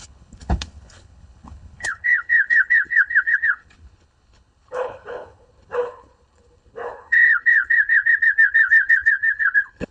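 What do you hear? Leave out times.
Scattered knocks and scrapes of bark and stone being handled on the ground.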